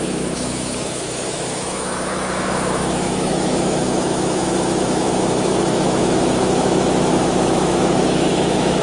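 Wood-Mizer LT40 portable band sawmill's engine running steadily, an even drone.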